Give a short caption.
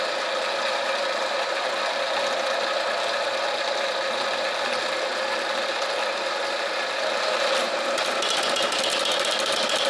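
Motor-driven tapping head cutting a 1/2-13 thread in steel, running with a steady hum.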